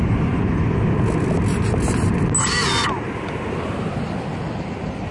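Outdoor background rumble, uneven and strongest low down, like wind or distant traffic on the microphone. About two and a half seconds in comes a short, loud pitched call or cry that rises and falls, and the rumble eases a little after it.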